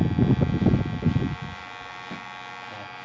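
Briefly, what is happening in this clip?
Electric hair clipper running with a steady buzz, pressed against the side of a head behind the ear.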